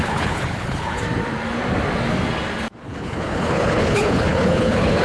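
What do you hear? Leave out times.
Scania V8 truck engine pulling on the road, its note rising steadily between gear changes.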